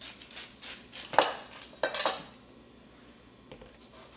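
Kitchen knife cutting a piece from a watermelon on a wooden cutting board: a quick run of short cutting strokes, then two louder knocks about a second and a half and two seconds in.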